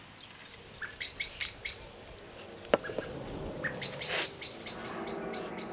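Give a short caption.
Birds chirping and calling, over scattered clicks and handling sounds as dough is worked by hand in an enamel bowl.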